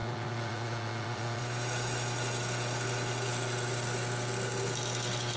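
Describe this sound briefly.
Belt grinder grinding a flat steel piece.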